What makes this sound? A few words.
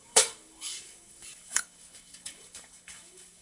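pot lid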